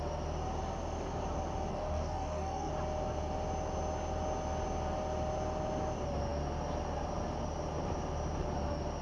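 Boat engine running under way: a loud, steady drone with a whine that steps up in pitch about half a second in and drops back about six seconds in, over the rush of churned water.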